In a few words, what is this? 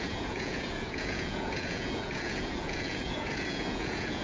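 freight train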